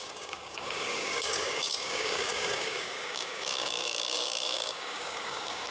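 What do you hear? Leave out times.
Electric hand mixer beating quark dough in a stainless steel bowl, the beaters scraping and clicking against the metal.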